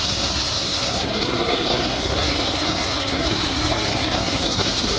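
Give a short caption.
Homemade table circular saw running steadily and ripping mahogany boards lengthwise. The cutting noise swells and falls back several times as each board is fed through the blade.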